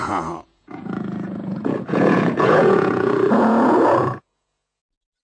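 A deep, rough vocal roar that grows louder about one and a half seconds in and cuts off suddenly.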